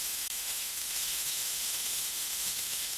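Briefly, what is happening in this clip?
Eggplant slices frying in hot oil in a frying pan: a steady high sizzling hiss with fine crackles.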